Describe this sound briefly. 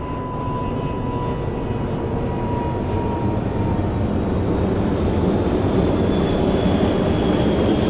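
Airbus A340-300's four CFM56 turbofans at approach power, an airliner on short final passing low overhead.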